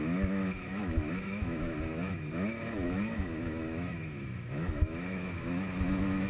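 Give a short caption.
2013 Kawasaki KX250F's single-cylinder four-stroke engine being ridden hard, its revs rising and falling again and again through the corners and bumps.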